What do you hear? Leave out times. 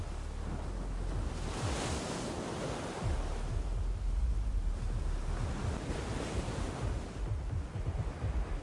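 Surf breaking and washing up a pebble beach in several swelling surges, under a constant low rumble of strong wind buffeting the microphone.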